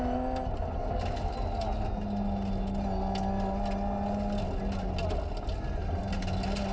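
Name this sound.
car engine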